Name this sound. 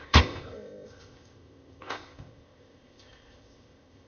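pots and pans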